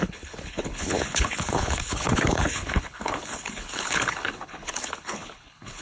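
A folded paper poster being unfolded and smoothed flat by hand: irregular crinkling and rustling of paper, loudest about two and a half seconds in.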